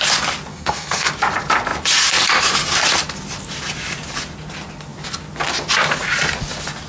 Abriendo Libro y Pasando Paginas
Opening a book and moving pages recorded with Sennheiser MKH 416 and Zoom F8 as recorder.